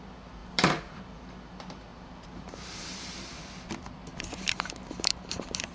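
Handling noise: a single sharp knock about half a second in, then a short hiss and a run of light clicks and taps as the camera is moved in closer.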